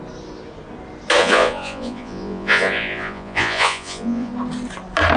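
A series of sharp clicks and knocks as a plastic iced-drink cup and a milk can are handled on a counter: two quick knocks about one and a half seconds in, a few more in the middle, and a loud cluster near the end.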